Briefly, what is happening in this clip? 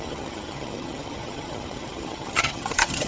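Steady engine and road rumble of a moving car heard from inside the cabin, picked up by a dashcam.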